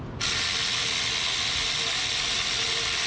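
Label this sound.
impact wrench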